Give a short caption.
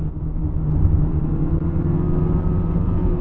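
Snowmobile engine running while riding, its pitch rising and falling several times as the throttle opens and eases off, over a steady low rumble of wind on the microphone.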